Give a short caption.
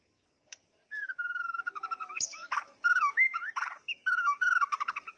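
White-rumped shama (murai batu) singing.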